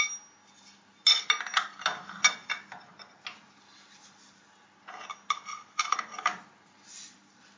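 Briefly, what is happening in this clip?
Steel parts clinking and clattering against a steel milling-machine vise as a machined collar and a collet block are handled and set down.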